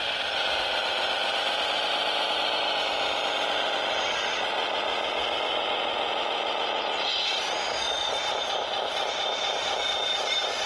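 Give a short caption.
Large-scale RC construction vehicle running, its engine sound rising and falling in pitch.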